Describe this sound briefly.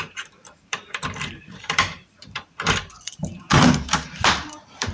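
A bunch of house keys jangling and clicking as they are carried and handled, with a door being worked.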